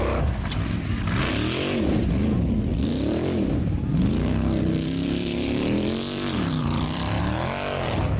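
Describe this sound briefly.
Formula offroad buggy's engine revving hard and unevenly as it claws up a steep dirt hill, the pitch swinging up and down again and again.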